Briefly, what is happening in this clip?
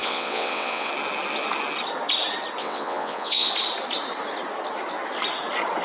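Crossbills giving short, high chip calls, some in quick runs, over a steady background hiss.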